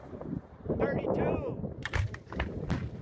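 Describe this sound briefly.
Professional aerial fireworks display: shells launching and bursting overhead in an uneven series of sharp bangs.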